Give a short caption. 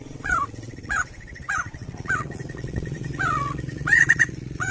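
White-crested laughingthrush (poksay jambul) calling: a run of short, sharp chirps with a few swooping whistles.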